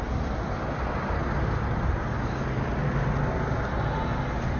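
Wind buffeting the microphone outdoors: a steady low rumble with no distinct events.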